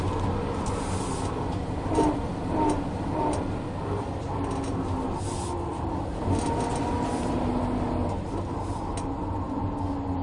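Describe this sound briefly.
Ikarus 415 city bus with a DAF LT 160 diesel engine and ZF 4HP 500 automatic gearbox under way.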